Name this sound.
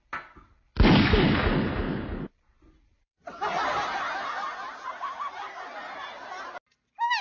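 laughter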